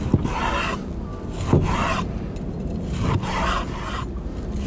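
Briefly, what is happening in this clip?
A large cleaver-style knife slicing a seared, crusty steak with sawing strokes that rasp through the crust. Each slice ends in a sharp knock of the blade on a wooden cutting board, about seven knocks in all.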